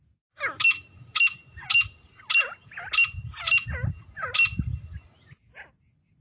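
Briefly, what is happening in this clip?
Caged female grey francolin calling.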